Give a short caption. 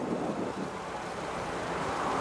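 Road traffic on a busy city avenue: cars passing one after another, their sound swelling and fading.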